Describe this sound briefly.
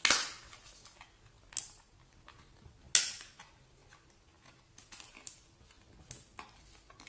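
Stiff clear plastic blister packaging cracking and snapping as it is bent and pulled by hand, resisting being opened. Irregular sharp cracks throughout.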